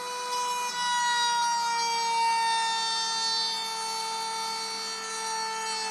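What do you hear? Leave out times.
Rotary-tool spindle of a homemade Mantis-30 CNC mill whining steadily while the bit routes into wood.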